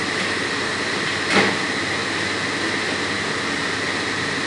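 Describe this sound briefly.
A steady whirring hum from a running kitchen appliance. A few sharp knocks of containers and the fridge door break it as things are put back into the fridge.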